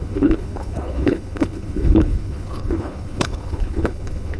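Baked clay being crunched and chewed right at a close-held microphone: a run of sharp crunches, about two a second, each with a dull thud.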